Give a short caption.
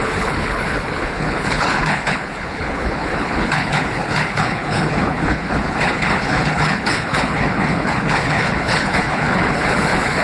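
R160 subway train running on the rails, its wheels clicking irregularly over rail joints.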